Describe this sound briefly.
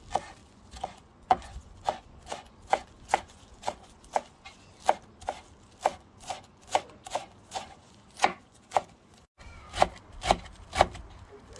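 Wooden spoon stirring sliced peppers and onions in tomato sauce in a pan on a barbecue grill, with uneven bursts of low rumble.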